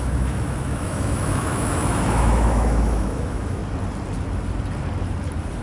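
Street traffic with a car passing, swelling to its loudest about two seconds in and then fading, over a steady low rumble.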